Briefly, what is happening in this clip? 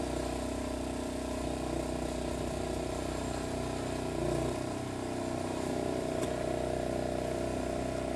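Wolf-Garten garden tractor engine running steadily while the tractor pushes snow with a front blade.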